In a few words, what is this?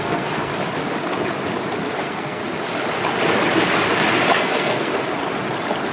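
ocean waves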